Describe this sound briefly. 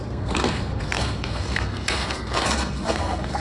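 Newspaper rustling and crinkling as a cat treads and paws on it, in irregular sharp crackles.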